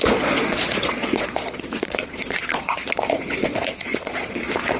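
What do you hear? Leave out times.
Close-miked mouth sounds of a person biting and chewing cheese pizza.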